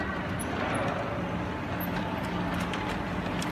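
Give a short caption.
LGB Stainz model steam locomotive running along the garden-railway track with a log wagon: a steady low electric-motor hum and wheel noise over constant background noise.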